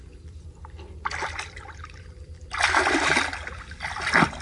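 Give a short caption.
Shallow seawater splashing and sloshing as hands dig into a flooded crab burrow.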